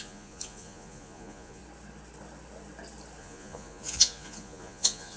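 Close-up eating sounds: a few sharp, wet mouth clicks and smacks while chewing, the two loudest about four and five seconds in.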